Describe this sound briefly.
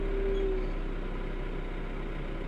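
Yanmar compact tractor's diesel engine running at low speed as the tractor creeps over soft, wet ground.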